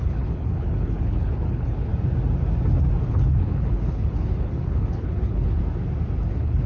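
Steady low road and engine rumble of a car driving, heard from inside the cabin; it cuts off abruptly near the end.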